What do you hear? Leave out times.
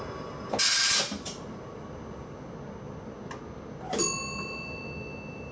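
Sounds in the driver's cab of a stationary intercity train.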